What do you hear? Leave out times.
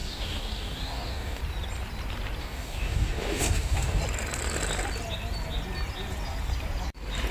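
Outdoor trail ambience: birds chirping in short calls over a low, steady rumble.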